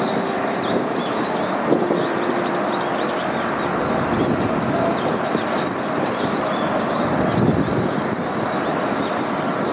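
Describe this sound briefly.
Small birds chirping rapidly and continuously in high, short notes over a steady rushing background noise.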